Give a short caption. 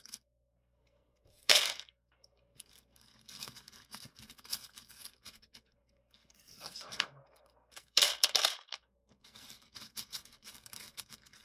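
Tiny plastic pieces of a 22x22 Rubik's cube being pried out with an X-Acto knife, with on-and-off scraping and small plastic clicks.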